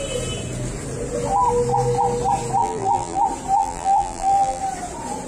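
Zebra dove of the perkutut bangkok line cooing: a run of about nine short, quick notes, some three a second, ending in one longer held note. A fainter, lower drawn-out note sounds beneath it.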